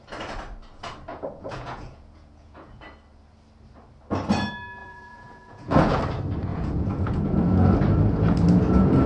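Aboard a 1915 Ringhoffer tram: a few light knocks and clatter, then a single ringing strike of the tram's signal bell about four seconds in. About a second later the tram starts moving, its traction motor hum and wheel rumble building steadily louder.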